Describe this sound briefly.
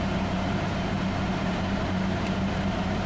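Steady low hum of room tone, even and unchanging, with no other distinct sound.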